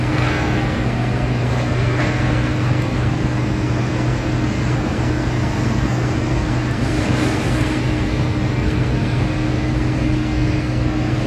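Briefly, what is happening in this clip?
Steady low hum of a docked cruise ship's machinery, a constant drone with two held tones, with a few brief noises scattered through it.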